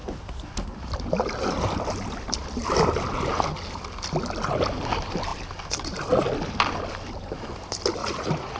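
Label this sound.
kayak paddle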